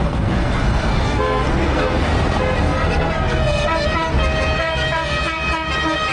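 A noisy procession of vintage tractors, engines running, with horns tooting over and over, more often in the second half.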